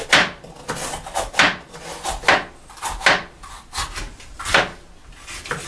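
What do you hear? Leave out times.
Kitchen knife chopping on a wooden cutting board, cutting up a bell pepper.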